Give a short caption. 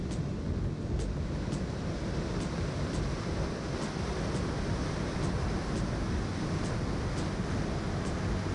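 Steady rushing roar of a waterfall.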